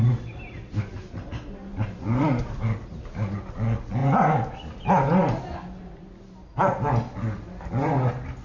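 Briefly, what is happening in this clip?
A Doberman puppy and an older dog play-fighting.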